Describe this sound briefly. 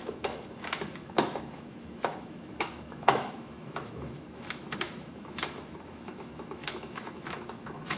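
Screwdriver turning the screws that hold the plastic air cover on a Riello RDB oil burner: a run of sharp, irregular clicks and taps as the tool works the screw and the cover is handled.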